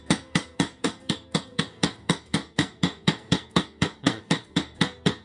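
Rapid, steady tapping of a small toy dig tool pounded point-down on a block of dried clay from a dinosaur excavation kit, about five strikes a second. The light tool makes little headway against the block.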